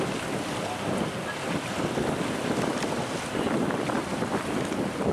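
Wind buffeting the microphone: a steady, gusting rush of noise.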